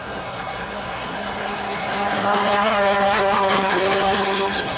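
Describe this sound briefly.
Pro Boat Mini V radio-controlled deep-V boat's electric motor running at speed with a steady whine. It grows louder as the boat passes close.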